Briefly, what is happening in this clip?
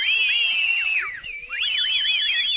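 A crowd whistling: many whistles at once, overlapping and sliding up and down in pitch.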